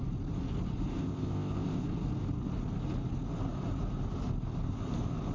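Steady low rumble of a diesel train running slowly at about 15 km/h with its brakes released, heard from the driver's cab. It cuts off suddenly at the end.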